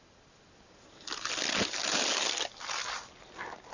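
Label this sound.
fabric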